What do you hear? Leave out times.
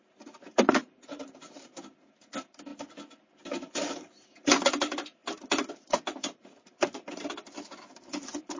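Metal clunks, scrapes and rattles as a small engine is worked by hand into a steel-tube trike frame from underneath.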